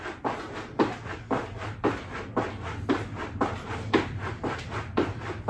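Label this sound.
footsteps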